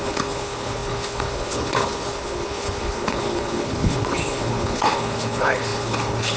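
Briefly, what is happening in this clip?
Tennis racket strings striking the ball on groundstrokes: sharp pops.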